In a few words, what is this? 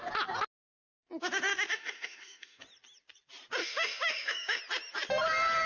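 laughter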